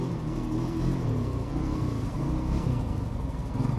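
An ATV engine revving up and down as the quad drives past close by through the mud, over the steady low running of an idling vehicle engine.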